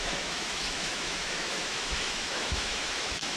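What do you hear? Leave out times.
Steady rushing of water from a waterfall, with footsteps on a dirt forest path and a few short clicks.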